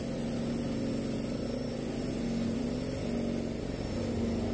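Cordless drill with a spade bit boring a lock hole through a laminated cabinet door. The motor starts right at the beginning and runs steadily at one speed under load.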